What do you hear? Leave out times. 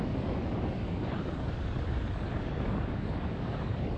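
Rushing wind buffeting an action camera's microphone as the skier runs downhill at about 25 mph. Several times the hiss of skis scraping over packed, groomed snow surges briefly louder.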